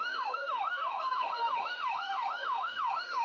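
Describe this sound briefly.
Emergency vehicle sirens.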